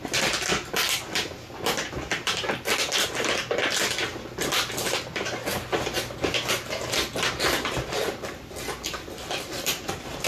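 Scissors snipping through a plastic snack bag, and the bag crinkling as it is handled and pulled open, in irregular crackles.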